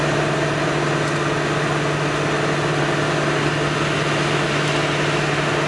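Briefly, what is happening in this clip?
Concrete mixer truck's diesel engine running steadily while the drum discharges concrete down the chute.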